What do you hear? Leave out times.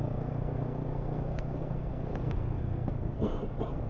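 Kawasaki Versys 650 parallel-twin engine running under way on a back road, heard from on the bike. The engine note holds steady for much of the ride.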